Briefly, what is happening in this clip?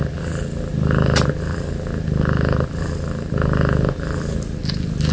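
Domestic cat purring steadily while being stroked.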